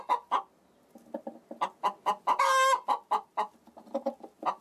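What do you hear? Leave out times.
Hen cackling.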